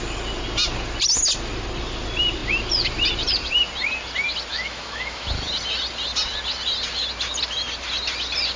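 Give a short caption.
Yuhinas calling at the nest.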